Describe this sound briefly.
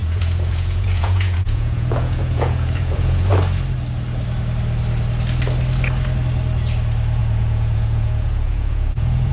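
2022 Chevrolet C8 Corvette's 6.2-litre LT2 V8 running at low speed and idling as the car creeps into place, a steady low rumble.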